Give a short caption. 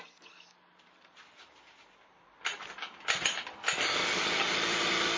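Scattered knocks and handling clatter on a 49cc mini motorbike.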